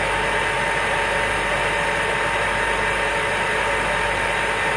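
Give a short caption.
Hand-held hair dryer running steadily.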